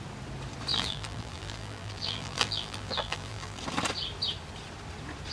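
Muscovy ducklings peeping: short, high, faint peeps about once a second, some in quick pairs. A few short clicks and rustles come in between as they peck at bindweed leaves.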